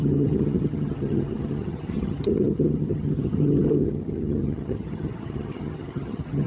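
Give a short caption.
Wind gusting against the camera microphone in irregular low rumbling buffets.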